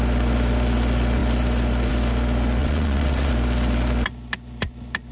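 Arc welding with a sparkler used as the electrode: a loud, steady hissing arc over the low hum of the welding machine. The arc cuts out about four seconds in. The machine hum carries on, and five sharp chipping-hammer taps knock at the slag on the fresh weld.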